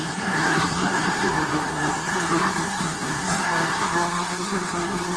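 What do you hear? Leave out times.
Steady drone of a running vehicle: a low hum with a hiss over it.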